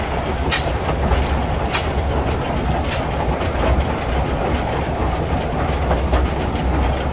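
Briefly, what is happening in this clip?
Two-foot-gauge O&K steam locomotive running, heard from its footplate: a steady rumble.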